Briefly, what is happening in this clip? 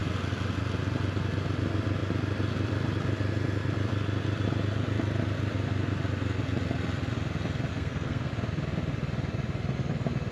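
Honda CB500X's parallel-twin engine running steadily as the motorcycle rides along.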